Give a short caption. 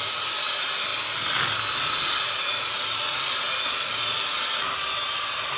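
Electric hand mixer running steadily at speed, its beaters whipping chilled whipping cream as it thickens, with a few brief knocks.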